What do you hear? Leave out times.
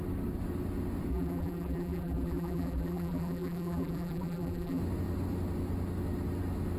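Nissan Skyline R32 GT-R's twin-turbo RB26DETT straight-six, heard from inside the cabin, cruising at highway speed with a steady low exhaust drone through its aftermarket Mine's muffler.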